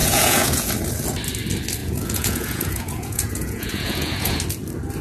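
Small havan fire of mango wood and dried cow-dung cakes burning down, with scattered small crackles and pops.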